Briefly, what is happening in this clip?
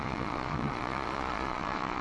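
Large wheel loader's diesel engine running steadily.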